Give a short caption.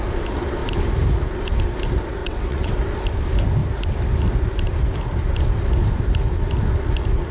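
Wind buffeting the microphone of a handlebar-mounted action camera on a moving gravel bike, with road rumble from the tyres on tarmac.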